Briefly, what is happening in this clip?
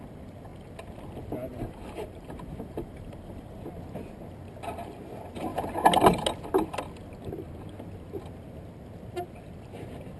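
Small boat on the water: a steady wash of water and wind, broken by occasional splashes and knocks.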